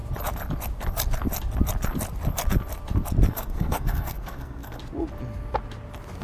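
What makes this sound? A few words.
footsteps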